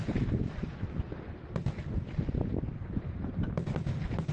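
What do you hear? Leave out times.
Aerial firework shells bursting.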